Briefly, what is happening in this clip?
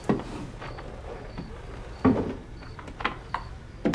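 Scattered short knocks and handling sounds in a small room, about eight in all.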